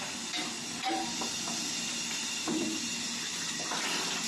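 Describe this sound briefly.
Metal kitchenware handled at a gas stove.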